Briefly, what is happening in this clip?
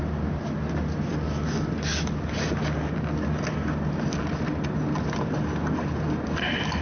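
Handling noise from wires and plug connectors being fitted onto an air-conditioner's circuit board.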